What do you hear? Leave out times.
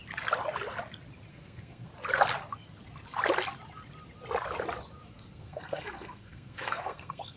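Wading through knee-deep floodwater.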